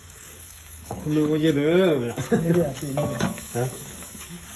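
Meat sizzling as it is stir-fried in a large steel wok, a metal spatula scraping and clicking against the pan. A voice rises and falls briefly about a second in, louder than the frying.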